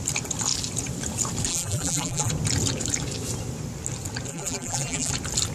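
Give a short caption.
Border collie lapping water from a ceramic bowl: a steady run of quick wet laps and splashes of the tongue.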